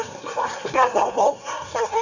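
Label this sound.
dog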